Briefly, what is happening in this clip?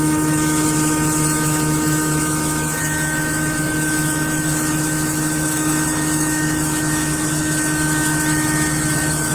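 Electric stainless-steel grain grinding mill running steadily while grain poured into its hopper is ground, a constant motor hum with a high hiss over it.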